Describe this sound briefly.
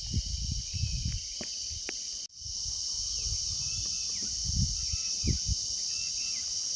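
Insects, such as cicadas, drone steadily at a high pitch, with a few faint short chirps over them.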